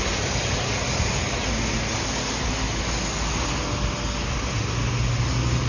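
Steady outdoor urban background noise, an even hiss with a low steady hum coming in about four and a half seconds in.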